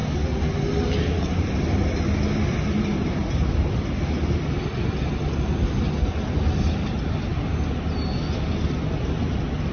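Steady low rumble of open-air background noise, even throughout with no distinct events.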